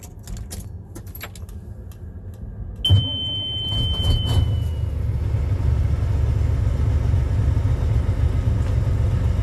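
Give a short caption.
Sterling A9522 heavy truck's diesel engine running, heard from inside the cab.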